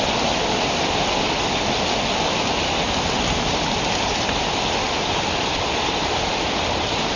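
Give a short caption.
Heavy rain falling on a paved street and nearby roofs, a steady, even hiss and patter.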